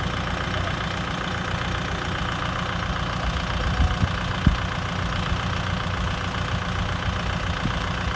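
Kubota M6040SU tractor's diesel engine running steadily as it hauls a trailer loaded with rice sacks through deep mud. One sharp thump about four and a half seconds in.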